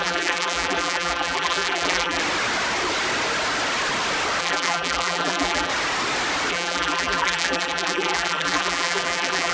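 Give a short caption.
A steady, loud rushing hiss with no rhythm throughout, like falling water.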